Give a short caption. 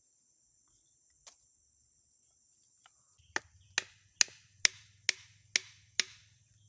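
Machete blade striking wood as trap sticks are cut and shaped: scattered single knocks.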